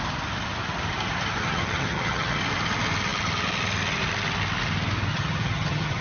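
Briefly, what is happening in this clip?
Small internal-combustion engine of a miniature diesel-outline locomotive running steadily and growing louder as it draws near.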